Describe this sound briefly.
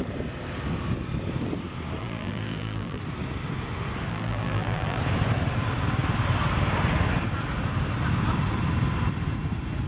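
Road traffic passing.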